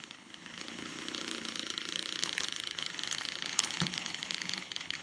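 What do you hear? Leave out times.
Model diesel locomotive running slowly along the track: a steady motor hum and wheel-on-rail running noise, with a few sharp clicks spread through it.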